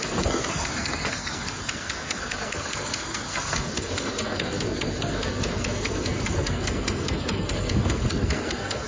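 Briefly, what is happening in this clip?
Groundnut thresher running under load as plants are fed into it: a steady machine drone with a rapid, even knocking clatter.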